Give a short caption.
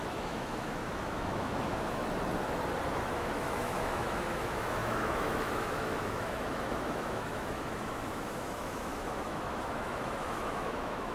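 Steady rush of city road traffic, cars passing on the street beside the pavement with a low engine hum that swells and fades a little.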